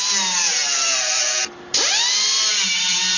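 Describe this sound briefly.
Angle grinder grinding down a MIG weld on a steel car body panel, a whine over harsh hiss whose pitch wavers as it is pressed into the metal.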